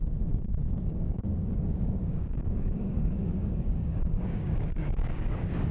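Two Dassault/Dornier Alpha Jets flying past in close formation with a steady jet-engine roar, wind buffeting the microphone.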